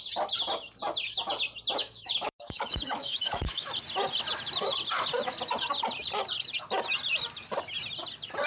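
Chicks peeping constantly, several high, falling cheeps a second, with a hen clucking among them. The sound briefly cuts out about two and a half seconds in, and a couple of low thumps follow shortly after.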